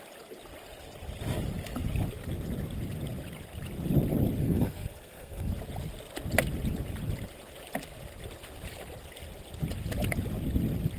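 Canoe being paddled through a narrow marsh channel: uneven paddle strokes swishing and gurgling in the water, with dry marsh grass rubbing along the hull. A few short sharp clicks fall in the second half.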